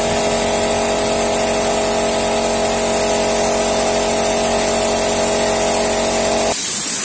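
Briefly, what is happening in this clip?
Small piston air compressor running steadily under the high, even hiss of a gravity-feed spray gun spraying paint.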